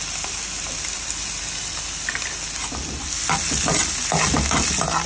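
Diced onion and green peppers sizzling steadily in a hot oiled pan, sautéing with a splash of chicken broth. From about three seconds in, a utensil stirs and scrapes them around the pan in quick strokes, and the sizzle grows louder.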